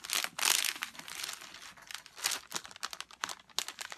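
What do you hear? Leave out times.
Clear plastic protective film on a diamond painting canvas crinkling and crackling in irregular bursts as hands lift it off the sticky glue and smooth it back down.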